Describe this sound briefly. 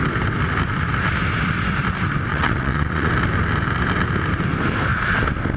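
Steady drone of a jump plane's engine and propeller mixed with rushing air at the open door.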